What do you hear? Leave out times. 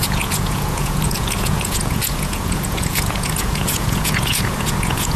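A cat licking a lickable cream treat from a squeeze tube, close up.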